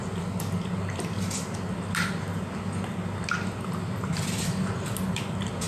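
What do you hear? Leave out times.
A hand squishing and turning bone-in chicken pieces through a thick yogurt marinade in a bowl.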